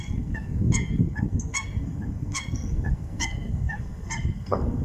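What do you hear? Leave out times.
A flock of waterfowl calling.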